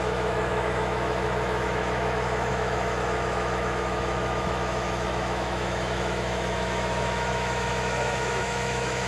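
Armored bridge-launcher vehicle's engine running steadily as it folds its launch mast down after laying a scissor bridge: a constant low hum with a few steady higher tones over it.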